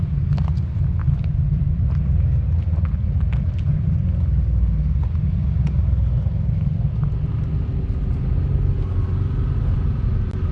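Steady low rumble of an off-road vehicle engine running nearby, with scattered light clicks. Near the end a higher engine tone joins in.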